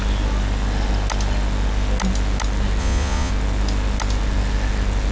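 Computer mouse clicking four times, sharp and short: once about a second in, twice close together near the middle, and once near the end, over a steady low electrical hum.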